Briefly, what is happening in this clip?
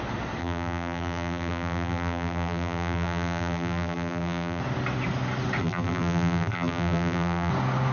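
Heavy diesel engines of an excavator and a dump truck running steadily, with the hum growing louder.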